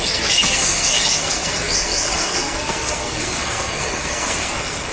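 A bird chirping in a fast series of short, arched, high chirps, about three a second, which stop about halfway through, over faint outdoor background noise.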